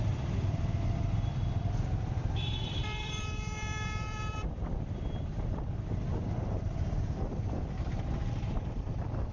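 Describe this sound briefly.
Steady low rumble of a motorcycle ride on the road.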